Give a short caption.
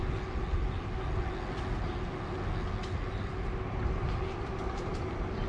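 Riding an e-bike on a paved trail: a steady rush of wind and tyre noise with a constant hum from the bike's electric hub motor.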